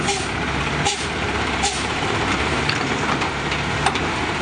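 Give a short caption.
Heil Durapack SST automated side-loader garbage truck working a cart at the curb: its engine runs steadily under air-brake hisses and several sharp clanks as the mechanical arm grabs, lifts and dumps the cart.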